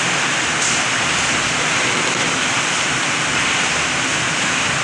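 Steady, even background hiss throughout, with a faint brief rustle of the cardboard box being opened about a second in.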